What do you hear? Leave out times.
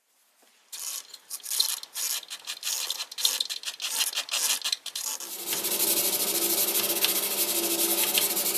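Hand sanding of a stripped antique wooden rocking chair with sandpaper.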